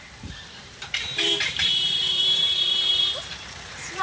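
A vehicle horn in street traffic: a short toot about one and a half seconds in, then a steady honk held for about a second and a half.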